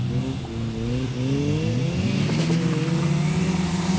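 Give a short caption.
Autocross cars racing on a dirt track, their engines revving up and dropping back again and again through gear changes.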